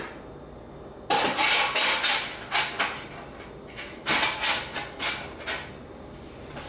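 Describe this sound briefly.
Stainless steel grain basket and perforated plate of an Anvil Foundry brewing system clanking as they are handled and fitted together: a quick run of metallic knocks and clatters, a soft brushing sound.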